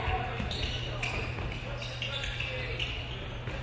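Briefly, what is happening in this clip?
Basketball bouncing on a hardwood gym floor during play, with players' and spectators' voices calling out in a large, echoing hall.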